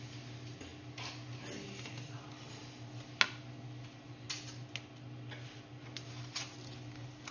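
A spiral-bound hardcover book being handled on a table: the cover opened and plates turned, giving scattered clicks and taps, the sharpest about three seconds in, over a steady low hum.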